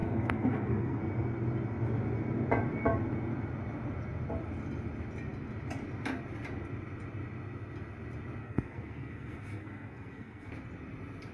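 Gas stove burner running under a frying pan of heating oil, a steady low rush that slowly grows quieter, with a few light clicks of metal utensils.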